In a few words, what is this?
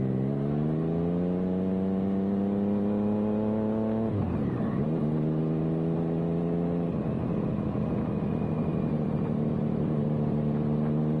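motorcycle engine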